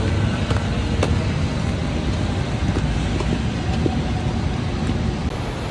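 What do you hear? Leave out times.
Steady low outdoor rumble of distant road traffic, with a few faint ticks.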